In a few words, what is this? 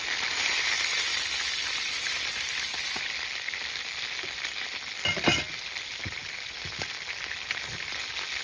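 frying pan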